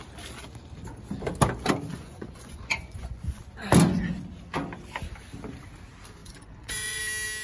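Car door unlatched and opened with sharp clicks, then a heavy thud about three and a half seconds in as the driver gets in. About six and a half seconds in, the dashboard warning buzzer sounds a steady tone for about a second and a half, and right after it the 1978 Plymouth Volare's starter starts cranking the long-dormant engine, a little squeaky.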